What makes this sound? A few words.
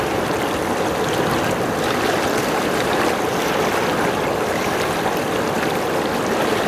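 water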